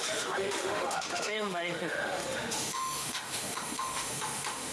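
Metal spatula scraping and striking a large iron tawa as fish and egg bhurji sizzles on it. From about three seconds in come sharp metallic clanks, about three a second, with a faint ringing tone beneath them.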